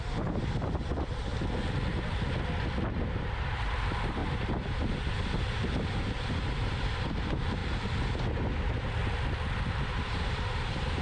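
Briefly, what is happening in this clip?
Steady wind buffeting on an action camera's microphone from a road bike ridden at race speed in a pack, with a deep rumble underneath.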